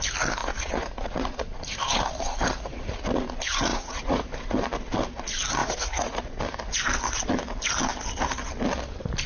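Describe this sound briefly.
Hard clear ice being chewed: a dense, irregular run of sharp crunches and cracks.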